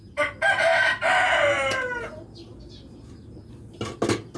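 A rooster crowing once: a loud call of about two seconds starting about half a second in, its pitch falling away at the end. A few short clicks follow near the end.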